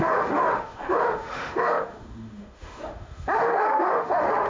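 Large Kurdish livestock guardian dogs barking and snarling as they fight: a run of four short barks in the first two seconds, a lull, then a longer burst of barking near the end.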